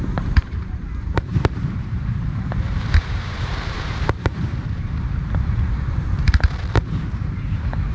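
Aerial fireworks shells bursting: sharp bangs at irregular intervals, about one a second with some in quick pairs, over a steady low rumble. A brief hissing spell comes around the middle.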